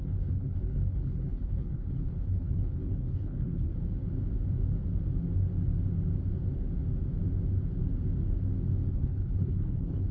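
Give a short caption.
A car being driven on city streets: steady low rumble of tyres and engine.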